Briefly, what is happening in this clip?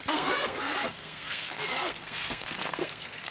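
Camping gear being handled: zippers on bags and a tent door rasping, fabric rustling and light knocks, coming in short irregular bursts.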